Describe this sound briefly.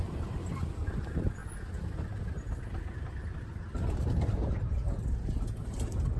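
Open-sided safari vehicle driving over a rough dirt track.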